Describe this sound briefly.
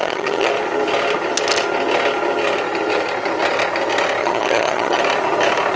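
Motorized wire stripping machine (BLUEROCK MWS-808PMO, 1 HP electric motor with gear-driven cutter and roller) running with a steady mechanical hum.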